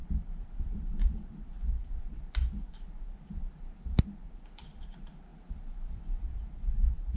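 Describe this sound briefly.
Scattered sharp metal clicks as needle-nose pliers grip and work a small pistol part, over dull handling rumble.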